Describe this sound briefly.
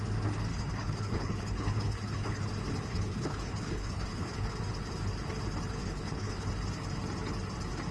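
Ford F450's Power Stroke V8 turbo diesel idling steadily while the dump bed is lowered.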